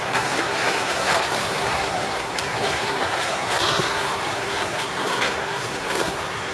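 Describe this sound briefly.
Outdoor ambience at the edge of open water: a steady wash of wind and lapping water, with scattered short ticks and small splashes.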